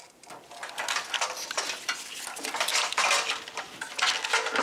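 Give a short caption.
Irregular clicking and clattering of plastic parts: a fog light and its wiring harness in corrugated plastic loom being handled and knocked against the bumper cover's plastic brackets while being brought into place.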